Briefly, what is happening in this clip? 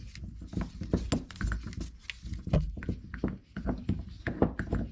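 Irregular clicks, scrapes and knocks of hands handling metal snowmobile power valve parts and a folding Allen key set on a workbench while the Allen-head bolts on the power valve cover are undone.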